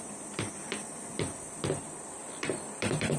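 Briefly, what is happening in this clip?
Chukar partridge pecking at a laptop screen: sharp, irregular beak taps, some single and some in quick flurries.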